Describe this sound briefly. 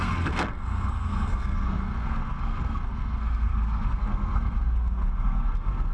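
Two cars drag racing from a standing start, heard from a camera mounted low on one of them. The engines rumble steadily.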